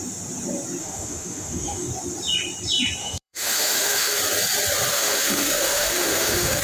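Two short bird chirps about two and a half and three seconds in, over a quiet background. After a brief dropout, a steady sizzle of green gram batter cooking on a hot iron griddle.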